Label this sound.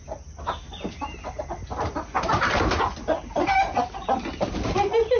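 chicken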